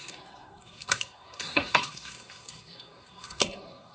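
Raw chicken pieces dropped one at a time into a stainless steel bowl of thick yogurt marinade, making about four short wet plops and knocks.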